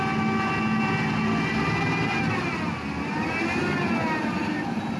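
Heavy tipper truck's diesel engine running, with a whining note over a low rumble. The whine holds steady pitch, then drops and climbs again as the engine speed changes, about halfway through.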